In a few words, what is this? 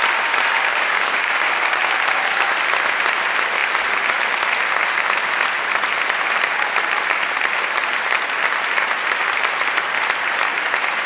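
audience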